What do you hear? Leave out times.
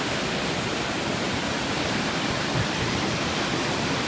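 Steady rush of fast-flowing, turbulent river water.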